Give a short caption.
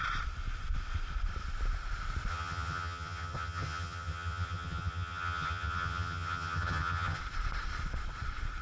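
Skis sliding and scraping over packed snow with wind rumble on the microphone: a steady hiss, muffled by the camera's case, with a few sharp clicks.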